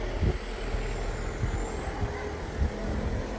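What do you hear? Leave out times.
Street traffic: a car driving past with a steady low engine and tyre rumble, and a few short low thumps.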